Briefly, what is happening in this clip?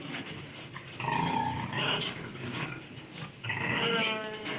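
A group of piglets grunting with short, repeated calls, broken by a few higher-pitched squeals.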